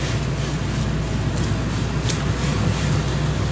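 Car engine and tyre noise heard from inside the cabin while driving: a steady low rumble, with a faint tick a little after two seconds in.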